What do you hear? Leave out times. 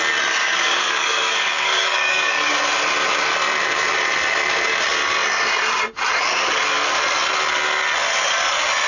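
Power saw cutting through a cast plaster tile.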